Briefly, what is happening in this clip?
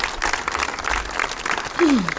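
Audience applauding, many hands clapping unevenly.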